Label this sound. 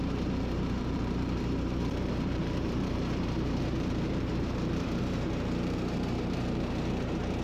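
sawmill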